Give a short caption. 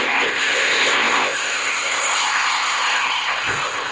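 Electric drill spinning a swaging tool into the annealed end of a copper pipe to expand it.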